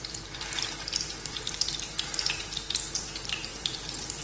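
Chicken kababs shallow-frying in hot oil in a flat pan: a steady sizzle dotted with many small, quick crackles of the oil.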